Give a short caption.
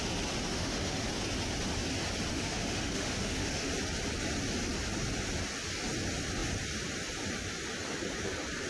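Rhine Falls: a steady rushing of heavy falling and churning river water.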